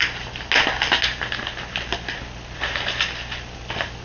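Small resealable plastic bag crinkling and rustling as it is opened and handled, in scattered short crackles with a few sharper clicks, the loudest a little under a second in.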